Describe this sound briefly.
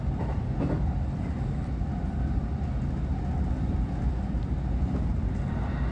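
Electric commuter train running on the rails, heard from inside the front car: a steady low rumble of wheels on track with a steady high whine over it and a few brief louder swells.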